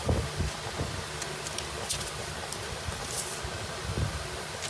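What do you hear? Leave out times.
Hand sanding of body filler on a car's steel body panel with a Dura-Block sanding block and sandpaper: scattered short scraping strokes and knocks.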